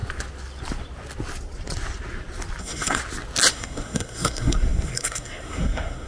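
Footsteps crunching on a gravel and dirt lane, irregular and fairly quiet, with one sharp click a little past halfway that is the loudest sound.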